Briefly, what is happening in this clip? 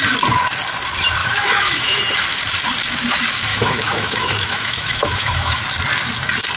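Wooden spatula stirring and turning par-cooked basmati rice in a steel kadai over a faint sizzle, with scattered scrapes and taps against the pan. The rice is being mixed into the fried vegetables and masala.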